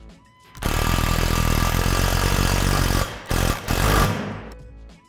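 Cordless impact driver running bolts into the lifter-arm hardware: one run of about two and a half seconds, a brief pause, then a second run of about a second before it stops.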